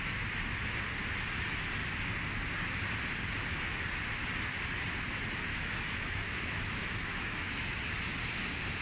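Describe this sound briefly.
Steady, loud rush of a waterfall: falling water crashing without a break.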